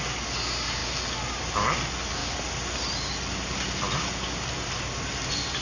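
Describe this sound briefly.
A male African spurred (sulcata) tortoise mating, making a few faint, short calls over a steady low background hum.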